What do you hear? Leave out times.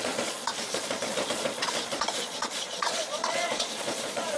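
Metal ladle scraping and clanging against a wok as egg fried rice is stir-fried, over a steady sizzle.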